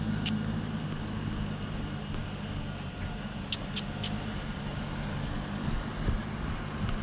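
A horse being ridden at the canter, heard through a helmet-mounted camera: a steady low rumble and hum of movement, with a few faint high clicks near the start and again in the middle.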